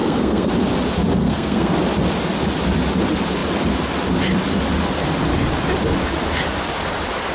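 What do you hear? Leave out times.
Steady rain falling.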